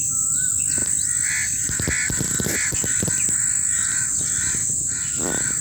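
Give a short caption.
Birds calling, with crow-like caws among them, over a steady high-pitched insect drone.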